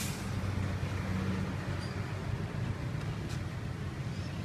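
Steady low rumble of street traffic, with a short hiss at the very start.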